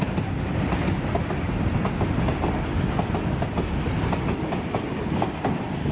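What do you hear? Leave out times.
Long freight train of loaded flat wagons rolling past close by, a steady loud clatter of wheels on the rails.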